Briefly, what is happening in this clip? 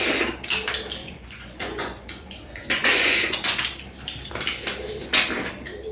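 Close-up eating sounds: wet slurping as snail meat is sucked from the shells, with chewing and many small clicks of fingers and shells on steel plates.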